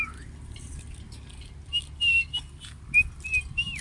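A person whistling. A high held note ends with a downward slide just after the start, then come about six short whistled notes in two groups, the last one sliding down in pitch.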